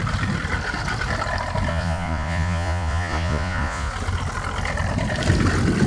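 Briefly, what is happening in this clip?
Fishing boat's engine running steadily.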